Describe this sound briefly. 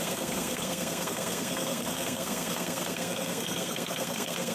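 Teletype ASR-33 printing and punching paper tape as it receives the Altair 4K BASIC file over serial: a steady, rapid mechanical clicking from the print mechanism and tape punch.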